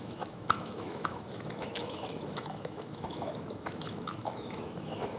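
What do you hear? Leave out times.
Close-miked eating: a person chewing and crunching food with many small irregular clicks, and fingers mixing rice and curry on a metal plate.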